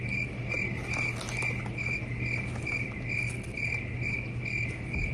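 A cricket chirping in an even rhythm, about two and a half chirps a second, over a low steady hum.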